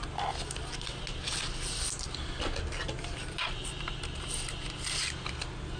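Trading cards being handled and shuffled through by hand: scattered rustles and light clicks, the sharpest click about three seconds in.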